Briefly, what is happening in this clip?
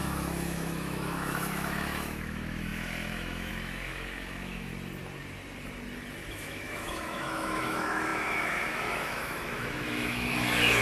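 Street traffic: cars and motorcycles driving past one after another, with engine noise swelling and fading.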